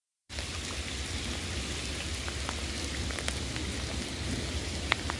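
Steady outdoor noise: wind rumbling on the microphone over a soft hiss, with a few faint ticks. It starts after a brief dropout to silence.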